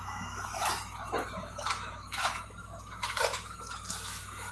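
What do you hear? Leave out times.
Caterpillar tracked excavator's diesel engine running with a steady low hum, while wood and debris crack, splinter and crunch irregularly, about a dozen sharp snaps, as the machine pulls the house frame apart.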